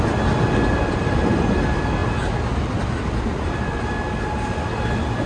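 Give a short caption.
New York City subway trains running on an elevated curved track: a steady rumble.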